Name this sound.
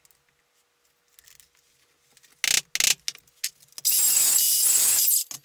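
jigsaw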